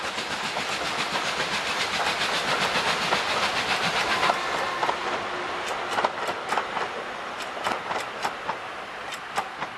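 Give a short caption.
Steam locomotive hauling a train of coaches, its exhaust beating in a fast, even rhythm.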